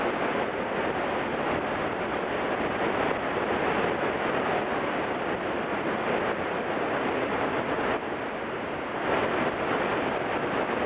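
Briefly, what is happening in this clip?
Niagara Falls: the steady rush of a vast volume of water plunging over the crest.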